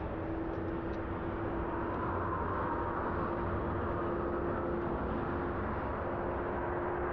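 Airbus A350-900's Rolls-Royce Trent XWB turbofan engines at takeoff power during the takeoff roll: a dense, steady rush of jet noise with a steady humming tone running through it, growing slowly louder.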